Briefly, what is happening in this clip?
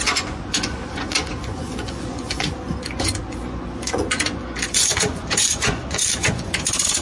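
Ratchet wrench clicking in short repeated bursts as it turns the new alternator's mounting bolt. Each turn draws the mounting bushing in to close the gap in the cast-aluminium mount.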